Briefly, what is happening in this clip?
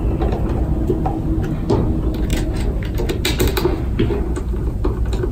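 Screwdriver turning the retaining screws of an input module in a Yokogawa DL350 ScopeCorder's top slot: faint, irregular small clicks and ticks.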